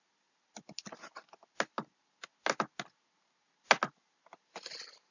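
Computer keyboard keystrokes and mouse clicks, about a dozen sharp separate clicks at an irregular pace.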